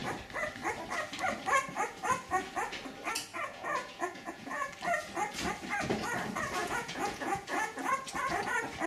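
A litter of two-week-old puppies whimpering and squeaking, many short rising and falling calls overlapping one another.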